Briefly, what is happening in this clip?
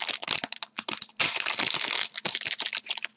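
Hockey card pack wrapper being torn open and crinkled by hand.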